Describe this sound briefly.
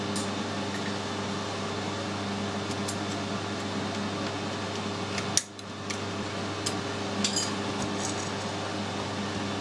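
A steady electric machine hum, with a few sharp metal clicks and taps as a lathe cutting tool is handled and set in the toolpost.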